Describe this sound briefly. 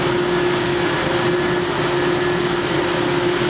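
Claas self-propelled forage harvester chopping maize and blowing it into a trailer alongside, with tractor engines running: a steady machinery drone with a constant humming tone.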